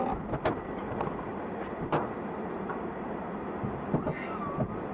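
Steady road and engine noise of a moving car, heard from inside the cabin, with a few sharp clicks or knocks, the loudest about a second in and about two seconds in.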